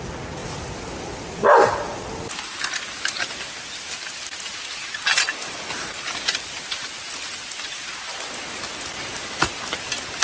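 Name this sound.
dog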